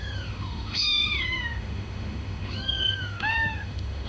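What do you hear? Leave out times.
A very young kitten mewing: about six thin, high-pitched mews, each rising and falling in pitch.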